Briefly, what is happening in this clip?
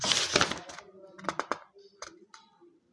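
Book pages being turned and handled: several short paper rustles with small clicks between them.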